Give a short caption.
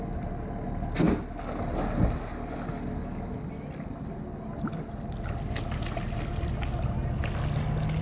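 Splashing from a person swimming in a pool, over a steady low rumble and faint hum.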